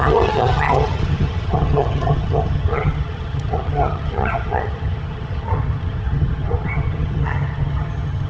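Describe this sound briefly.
Dogs barking.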